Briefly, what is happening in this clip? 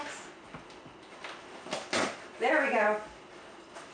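Packing tape being pulled off a cardboard box and the box flaps opened: a run of short scrapes, rips and rustles of cardboard. A woman's voice murmurs briefly a few times in between.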